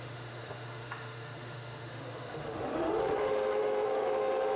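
Toolmex TUR 630A engine lathe's spindle starting up about two and a half seconds in: a whine rises in pitch over about half a second, then levels off into a steady, louder multi-tone running whine over a low hum.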